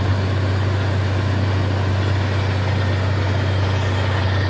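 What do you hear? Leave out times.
Heavy engine of a borewell drilling rig running steadily.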